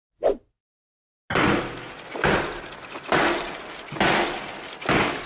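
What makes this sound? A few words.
bangs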